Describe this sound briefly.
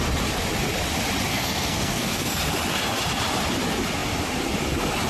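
Ocean surf breaking and washing up a sandy beach.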